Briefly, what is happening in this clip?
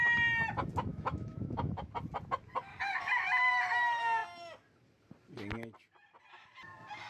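Gamecocks crowing in their pens, several long crows.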